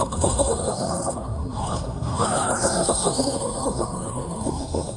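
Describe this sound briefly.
Tamiya Grasshopper II RC buggy's 23-turn brushed electric motor whining, rising and falling in pitch as the throttle changes, with a crackly rattle as the buggy runs over grass.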